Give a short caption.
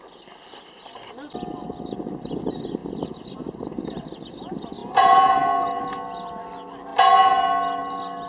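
The church bell of Nossa Senhora da Nazaré tolling.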